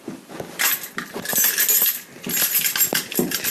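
Irregular bursts of crinkly rustling and clinking as something is handled close by.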